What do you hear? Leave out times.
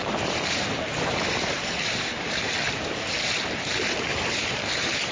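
Shallow river current flowing and splashing, with wind buffeting the microphone.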